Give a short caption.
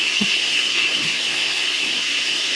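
Kitchen faucet running steadily into a stainless steel sink as hands are washed under the stream, with a couple of light knocks.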